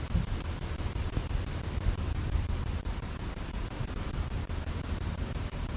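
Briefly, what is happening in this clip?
Strong wind blowing across the microphone.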